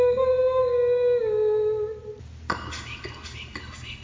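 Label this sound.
humming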